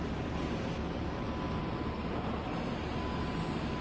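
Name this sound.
vehicle engine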